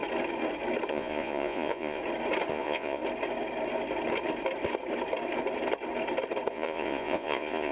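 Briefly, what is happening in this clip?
Hay rake's reel and tines rattling and clattering steadily as the rake is pulled across the field, a dense run of small metal clicks.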